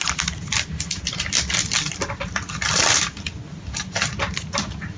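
Trading cards being handled and laid down on a playmat: light clicks and flicks of card stock, with a longer sliding swish about three seconds in.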